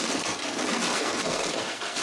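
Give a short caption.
Inflated 260 latex modelling balloons squeaking and rubbing against each other as they are twisted and locked together by hand.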